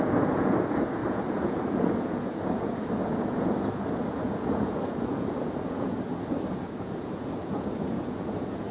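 A thunderclap breaks suddenly and rolls on for several seconds, slowly fading, over steady rain.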